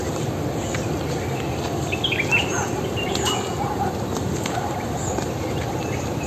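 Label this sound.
birds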